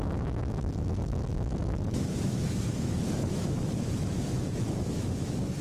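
Wind buffeting the microphone over the rush of water from a personal watercraft running at speed, with a brighter hiss of spray coming in about two seconds in.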